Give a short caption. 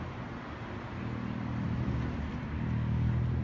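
City road traffic.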